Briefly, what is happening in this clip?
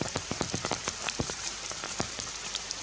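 Steady rain falling on forest foliage: an even hiss with many sharp drop taps.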